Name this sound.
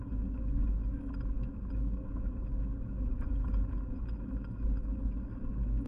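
car engine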